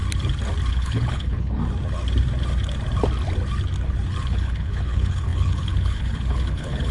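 Steady low rumble of a sportfishing boat's engine idling, with a steady hum above it.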